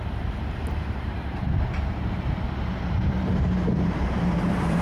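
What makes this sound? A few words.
road traffic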